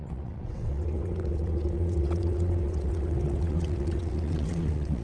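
Water trickling and dripping, with a steady motor hum that comes in about a second in and fades near the end.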